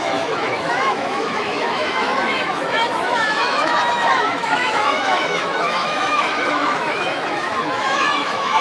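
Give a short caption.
Steady chatter of a ballpark crowd, many voices talking at once with no single voice standing out.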